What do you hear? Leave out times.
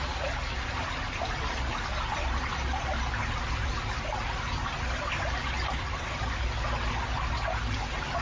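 Shallow stream trickling and babbling over stones and debris between concrete channel walls.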